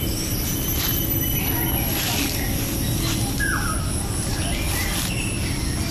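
Outdoor ambience: a steady high insect drone, with a few short bird chirps and one brief falling call about halfway through, over a low steady rumble.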